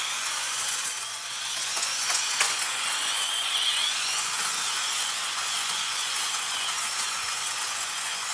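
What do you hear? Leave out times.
Small toy combat robot (Hexbug Vex Bite Force) driving and turning: its little electric drive motors and plastic gearboxes whir and rattle with a high whine that comes and goes.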